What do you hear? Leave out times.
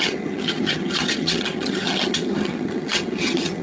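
Scissors snipping and picking at a small cardboard lipstick box to cut it open: scattered light clicks and crinkles over a faint steady hum.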